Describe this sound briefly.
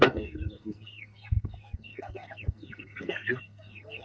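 Flock of chickens clucking and calling continuously in a poultry house, with a few sharp knocks and rustles from handling feed and equipment.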